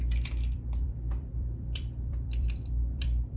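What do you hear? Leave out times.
Irregular small clicks and scratchy scrapes as hot glue is picked and pried off the tip of a black agate crystal tower, over a steady low hum.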